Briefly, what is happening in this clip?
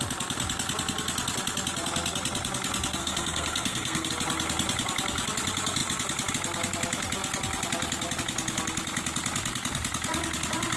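Petter-type single-cylinder diesel engine running steadily under load, driving a coupled tubewell pump, with a rapid, even beat of firing strokes. Water gushes from the pump's outlet pipe into the pit beneath it.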